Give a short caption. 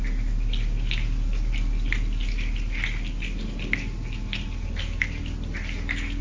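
An audience making a rainstorm with their hands: irregular finger snaps and claps scattered like raindrops.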